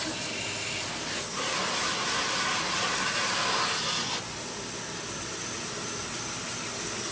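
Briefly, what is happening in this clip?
Pressurized spray hissing steadily from a blue-capped spray can aimed at a freezer condenser coil.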